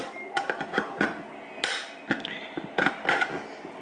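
Manual lever can opener cutting around the lid of a steel can of beans: about eight sharp metal crunches and clicks at uneven intervals, one per stroke.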